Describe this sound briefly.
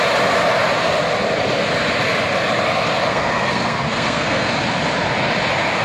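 AV-8B Harrier's Rolls-Royce Pegasus vectored-thrust turbofan running loud and steady while the jet hovers and moves slowly on engine thrust, with gentle swells in level.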